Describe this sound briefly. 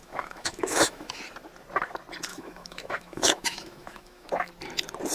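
Close-miked eating sounds: chewing and crunching, with scattered short clicks and scrapes of a metal spoon against a tin can and a glass of corn soup.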